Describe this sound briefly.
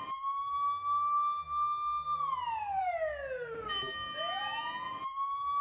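Fire engine siren wailing in a steady cycle.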